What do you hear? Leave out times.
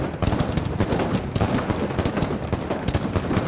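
Pyroland Compazz Willows, a 125-shot 25 mm fireworks compound cake of five batteries, firing in a rapid, unbroken volley of launches and gold willow shell bursts.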